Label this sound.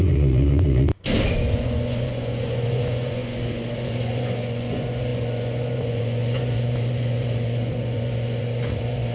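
truck engine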